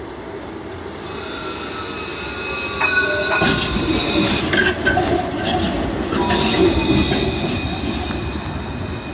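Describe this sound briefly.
A Melbourne C Class (Alstom Citadis) tram rolls into a platform stop and passes close by, with a rumble, a high-pitched squeal and a gliding whine, and a few sharp clicks over the rails.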